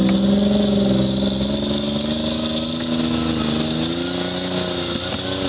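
Lifted off-road SUV on oversized mud tyres, its engine held at high revs as it pulls through deep mud. The pitch wavers a little and the sound slowly fades as the vehicle moves away.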